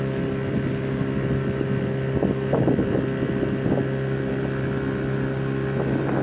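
Boat engine idling with a steady, even hum, with a few irregular rushes of noise between about two and a half and four seconds in.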